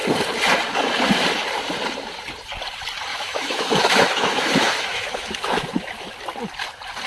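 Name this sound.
water splashing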